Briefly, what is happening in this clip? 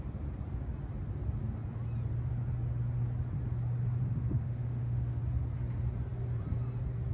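Low steady drone of a departing Washington State ferry's engines carrying across the water.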